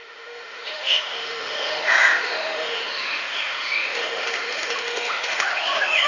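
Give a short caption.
Silence.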